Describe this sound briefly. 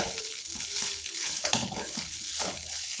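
Noodles and vegetables sizzling in a hot wok while a metal spatula stirs and tosses them, with frequent clacks and scrapes of the spatula on the pan.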